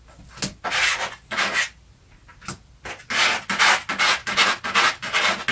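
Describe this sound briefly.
Cat pawing and scratching at a cardboard box: scraping on the cardboard in short bouts with a few sharp taps.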